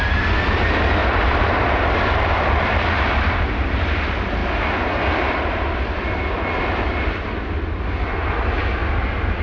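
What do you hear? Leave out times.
Jet airliner engines running loud and steady, with a held whine in two pitches.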